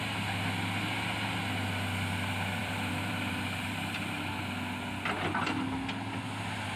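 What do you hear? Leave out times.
Tata Hitachi crawler excavator's diesel engine running steadily while it digs, with a few short knocks.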